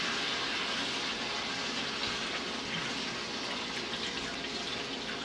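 Kitchen faucet running steadily onto a whole raw chicken held under it in the sink, rinsing off the excess brine.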